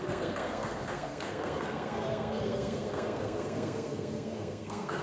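Table tennis rally: a celluloid ball is struck back and forth by rubber-faced paddles and bounces on the table, giving a series of sharp, irregular clicks.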